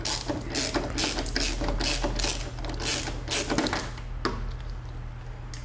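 Hand ratchet clicking in quick repeated strokes, about three a second, while pre-loosening a tight Torx 30 screw by hand. The strokes stop about four seconds in, with two single clicks after.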